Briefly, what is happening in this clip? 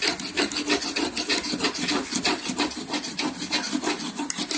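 Wire brush scrubbing rapidly back and forth over a wooden surface, scraping away polyurethane finish that comes off in flakes.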